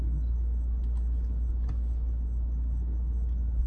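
A steady low hum, with a few faint light ticks as a stack of Pokémon trading cards is gathered up by hand.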